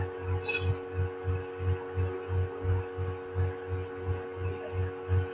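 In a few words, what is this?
hum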